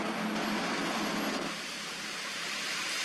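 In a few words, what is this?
ambient noise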